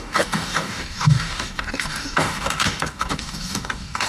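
Hands working in a utility vehicle's engine bay around the fuel filter and its lines: a string of irregular clicks, knocks and small rattles of hoses, clips and plastic parts, with one dull thump about a second in.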